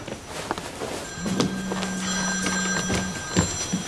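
A phone ringing with a steady buzzing tone: one ring of about two seconds starting after a second and a half, with a few soft knocks and steps around it.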